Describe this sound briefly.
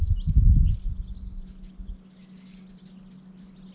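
Small birds chirping and twittering in the background.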